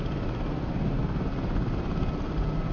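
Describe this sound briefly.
Jet engines of a Boeing 747-400 freighter on a low flyby.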